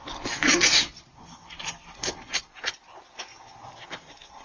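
Close eating sounds from a mouthful of Northeastern rice wrap (饭包) in green leaves, held in a plastic bag: a crinkly rustle about half a second in, the loudest sound, then about four soft clicks of chewing.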